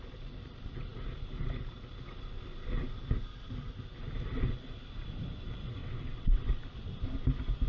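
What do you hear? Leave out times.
Floodwater sloshing and splashing close to the microphone as it moves through the water, with wind noise on the microphone.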